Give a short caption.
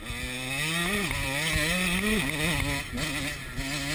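KTM 85 SX two-stroke single-cylinder engine under riding load, heard from the rider's chest, its pitch rising and falling again and again with throttle and gear changes.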